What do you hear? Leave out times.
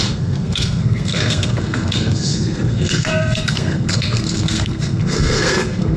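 Clinks and clicks of a ceramic soup spoon and tableware against ceramic bowls and plates during a meal, scattered and irregular, over a steady low hum.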